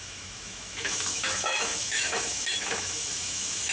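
Metal spatula scraping dry-roasted coconut pieces across a hot iron tawa and off into a steel plate. Quick scrapes start about a second in and go on over a steady hiss.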